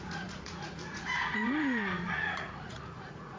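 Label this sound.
rooster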